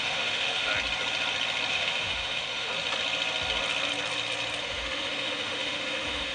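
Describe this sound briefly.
Machinery running steadily: an even mechanical drone with a low hum.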